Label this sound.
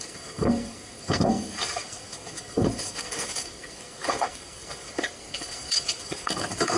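wheel nuts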